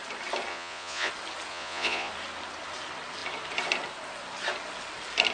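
Wooden spatula scraping and tossing rice and vegetables in a non-stick wok while they fry, in short, irregular strokes about once a second over a faint steady hiss.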